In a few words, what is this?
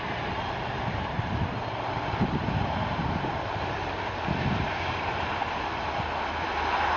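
diesel train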